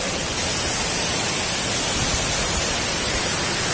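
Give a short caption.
A tall waterfall's water falling into its pool: a loud, steady rushing noise.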